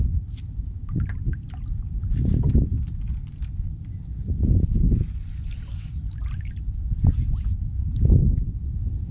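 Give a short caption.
A flats skiff being poled across shallow water: water gurgling and sloshing against the hull.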